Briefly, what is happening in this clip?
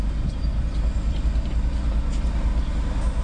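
Slow city traffic heard from a moving car: a steady low rumble of engines and road noise.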